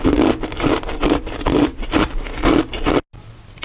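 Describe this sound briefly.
Close-miked biting and crunching of hard ice, a dense run of crisp cracks and crunches.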